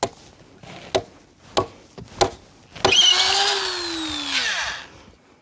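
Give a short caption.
Hammer blows driving tar-dipped oak dowels into bored holes in a timber frame: about seven sharp wooden knocks at irregular spacing.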